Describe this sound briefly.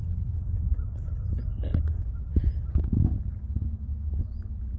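Background chatter of people talking at a distance, over a steady low rumble of wind buffeting the microphone, with a few sharp thumps along the way.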